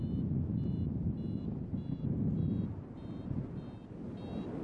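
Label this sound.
variometer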